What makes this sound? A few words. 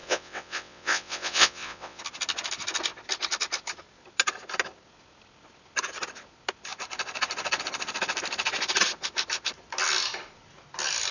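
ratchet wrench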